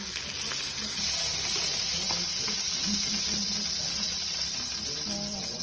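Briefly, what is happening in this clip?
Chicken pieces sizzling steadily in hot oil in a steel wok as they brown, with a few light clicks of metal tongs turning and lifting the pieces.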